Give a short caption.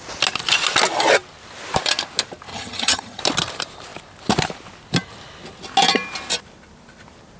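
Metal clinks and knocks of a camping spirit stove being assembled: the steel windscreen with its pot supports and the brass burner handled and set in place.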